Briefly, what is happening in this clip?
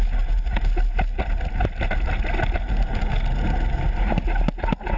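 Wind rumbling hard on a GoPro's microphone as a bicycle is ridden along a dirt trail and onto a wooden boardwalk, with frequent knocks and rattles from the bike jolting over bumps and planks.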